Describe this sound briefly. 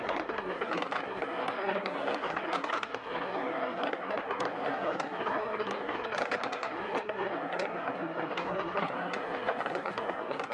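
Many fireworks going off at once in a continuous barrage: a dense, unbroken din of bangs and crackling, with many sharp cracks standing out throughout.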